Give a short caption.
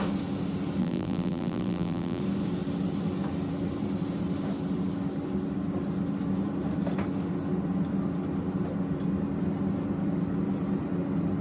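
Commercial gas wok burners running with a steady low hum, food sizzling in the wok, and a metal ladle knocking against the wok now and then.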